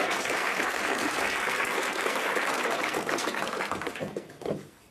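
Audience applauding, dense steady clapping that thins out and dies away about four to five seconds in.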